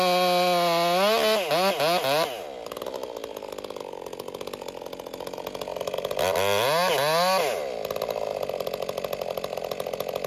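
Two-stroke chainsaw running at full throttle through a cut, then revved in a few quick blips and dropping to idle. A second short burst of revving comes about six and a half seconds in, then it idles until the engine is switched off and stops abruptly near the end.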